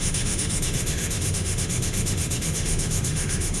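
A stick of pastel chalk being rubbed quickly back and forth on a sheet of paper, in fast, even, scratchy strokes, grinding off chalk powder to shade with. The rubbing stops shortly before the end.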